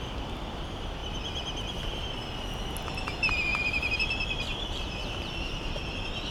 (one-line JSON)
{"title": "Hawaiian Islands, USA - Seep soundscape ...", "date": "2012-03-18 16:29:00", "description": "Seep ... Sand Island ... Midway Atoll ... grey very windy day ... birds calling ... laysan duck ... laysan albatross calls and bill clapperings ... canaries ... red-tailed tropic bird ... open lavalier mics ...", "latitude": "28.21", "longitude": "-177.37", "altitude": "13", "timezone": "Pacific/Midway"}